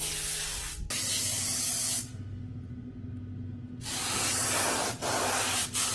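Gravity-feed air spray gun spraying paint in bursts of hiss as the trigger is pulled and released: a long spray, a pause of about two seconds, then several shorter passes.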